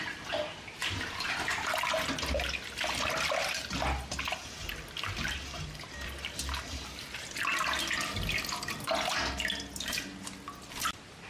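Water splashing and dripping as hands swish and squeeze celery leaves in a stainless-steel bowl of water, in irregular bursts that die down near the end.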